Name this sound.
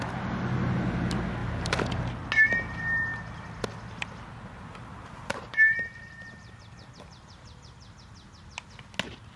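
softball bat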